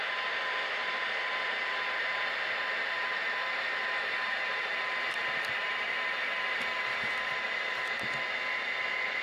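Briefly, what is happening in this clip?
ESU LokSound sound decoders in model Kato SD40-2 locomotives playing EMD diesel prime-mover sound through their small speakers: a steady engine drone.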